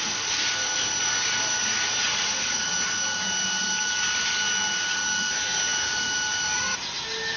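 A steady mechanical whir with a few high whining tones, which stops abruptly about seven seconds in.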